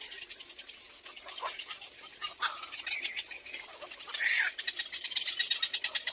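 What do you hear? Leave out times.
Black-crowned night heron chicks calling in the nest with short, high ticking notes.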